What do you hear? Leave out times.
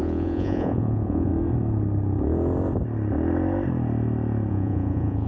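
Dirt bike engine ridden at low speed, its pitch rising and falling again and again as the throttle is opened and eased off.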